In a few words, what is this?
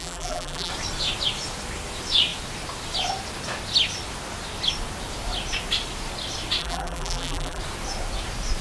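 birds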